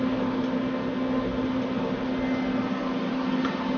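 A steady mechanical hum with a low drone and a few fainter steady tones above it over a noisy hiss, starting abruptly at the beginning.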